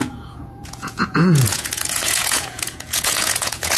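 Foil wrapper of a Bowman Chrome trading card pack crinkling and tearing as it is ripped open by hand, starting about one and a half seconds in. A brief low voice sound comes just as the crinkling starts.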